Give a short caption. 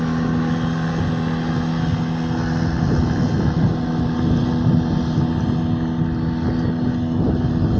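Yamaha 5 hp outboard motor running steadily at high throttle, driving an inflatable boat on plane.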